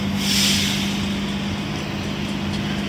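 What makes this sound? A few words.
bus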